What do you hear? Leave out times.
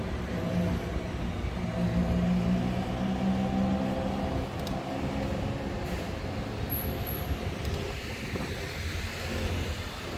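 Street traffic.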